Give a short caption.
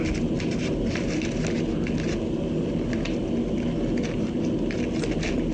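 Dried cornstarch-and-water chunks crunching, with many irregular crisp crackles, over a steady low hum.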